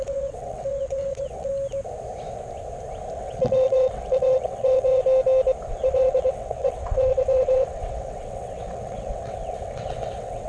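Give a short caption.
Morse code (CW) from an Elecraft KX3 transceiver: a single steady tone keyed in dots and dashes over a constant hiss of band noise heard through a narrow filter.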